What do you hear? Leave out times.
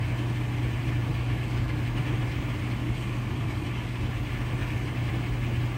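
Steady low hum.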